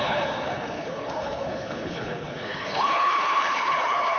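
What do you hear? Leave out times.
Crowd chatter in a large hall.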